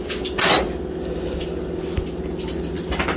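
Oven rack and glass baking dish being handled as the dish is taken out of the oven: one short clatter about half a second in, then a few faint knocks.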